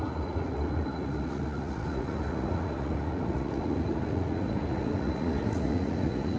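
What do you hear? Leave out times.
Tram running at the stop beside the track.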